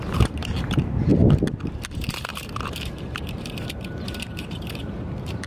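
Irregular crackling and clicking handling noise from a hand-held camera carried while walking, with the scattered clicks densest in the middle stretch.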